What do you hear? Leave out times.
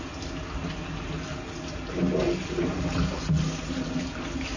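Kitchen tap running into a stainless steel sink while a white bowl is scrubbed with a sponge under the stream, with a couple of clinks of the bowl.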